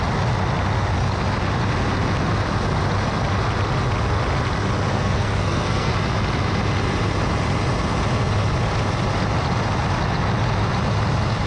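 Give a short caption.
Kawasaki Ninja 300's parallel-twin engine running hard in sixth gear, heavily buffeted by wind rush on the onboard camera.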